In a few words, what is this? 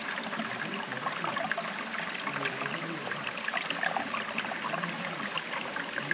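stream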